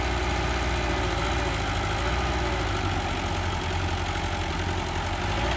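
Mitsubishi BD2G small crawler bulldozer's diesel engine running steadily with a low, evenly pulsing rumble as the machine works in deep mud.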